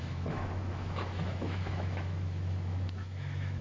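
A steady low hum with a few faint clicks and knocks over it.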